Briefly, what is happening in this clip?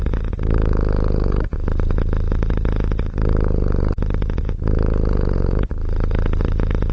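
Domestic cat purring steadily and loudly.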